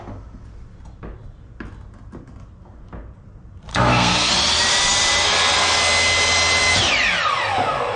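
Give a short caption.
Knocks and clatter of a baseboard being set in place on a compact electric miter saw.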